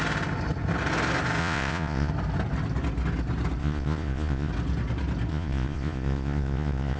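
Straight-piped pickup truck engine idling as it warms up, a steady deep exhaust rumble. A rushing noise sits over it for the first couple of seconds.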